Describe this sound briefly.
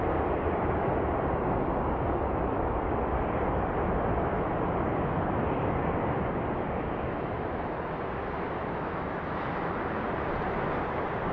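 Jet engine noise from an Airbus A330-200's Rolls-Royce Trent 700 engines.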